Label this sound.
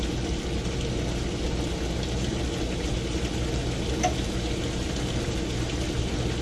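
background hum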